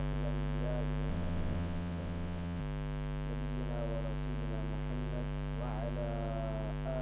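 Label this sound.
mains hum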